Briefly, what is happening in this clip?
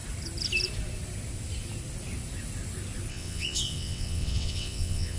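Outdoor ambience of birds calling.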